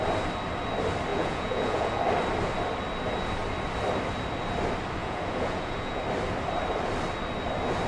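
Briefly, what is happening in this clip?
Running noise inside a JR 223 series 5000-subseries electric multiple unit, which has Mitsubishi IGBT inverter control, travelling at speed: a steady rumble of wheels on rail with a thin, steady high tone above it.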